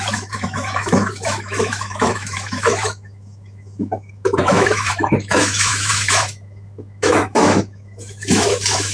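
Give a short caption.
Kitchen mixer tap running into a stainless steel sink, with uneven splashing as hands rinse vegetables under the stream.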